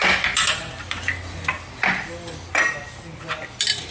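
Irregular sharp metallic clinks and knocks of steel machine parts being handled by hand, around the roller drive chain and a detent pin, the loudest about two seconds in, over a faint steady low hum.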